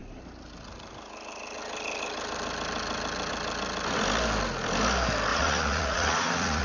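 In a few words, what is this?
diesel engine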